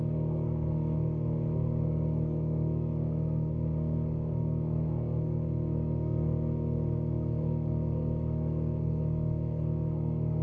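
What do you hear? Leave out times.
Outboard motor pushing a small aluminum fishing boat at steady running speed: a constant engine drone that holds its pitch throughout.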